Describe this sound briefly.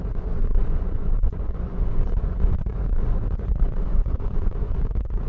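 Steady loud low rumble of road and engine noise from a car moving at highway speed, heard from inside the cabin alongside a large truck.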